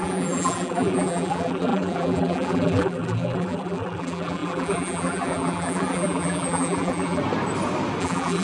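Busy street traffic noise, steady throughout, with a single sharp click about two and a half seconds in.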